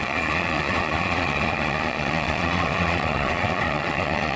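Train rumbling steadily as it runs away down the line, a continuous even rumble with a faint steady whine above it.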